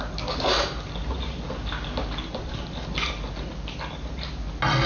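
Eating instant noodle soup from a pot with chopsticks and a wooden ladle: quiet chewing and small clicks of the utensils. There is a brief louder noise just under a second in and a louder half-second noise near the end.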